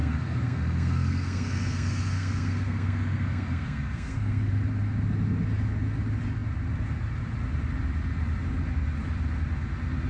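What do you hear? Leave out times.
Mercedes-Benz OM936LA inline-six diesel of a city bus, heard from inside the cabin, running steadily under load.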